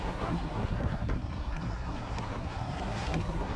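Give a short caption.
Wind rumbling on the microphone aboard a rowing eight under way, with a few sharp clicks from oars turning in their oarlocks.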